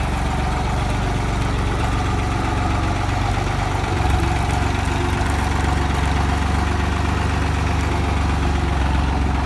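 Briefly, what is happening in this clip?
New Holland 3630 tractor's three-cylinder diesel engine running steadily at low revs while the tractor moves slowly.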